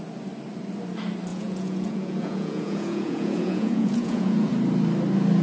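A steady engine hum that grows gradually louder, over the light crackle of cabbage manchurian balls deep-frying in a kadai of oil, with a few small pops.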